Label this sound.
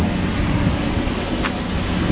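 ship engine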